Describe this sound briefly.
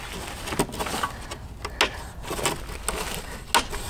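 Plastic insect netting being handled and worked into the lock channel: rustling and crinkling with scattered sharp clicks and snaps.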